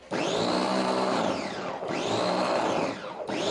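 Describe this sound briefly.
Electric bowl chopper (meat grinder) with stainless steel blades, run in repeated short pulses to chop food in the bowl. In each burst the motor whirs up in pitch and winds down again.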